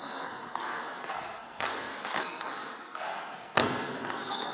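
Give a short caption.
Table tennis ball being hit back and forth: sharp clicks of the ball off the paddles and the table, each bounce with a short high ping.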